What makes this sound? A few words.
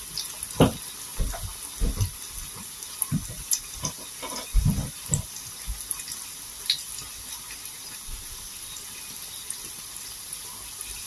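frying oil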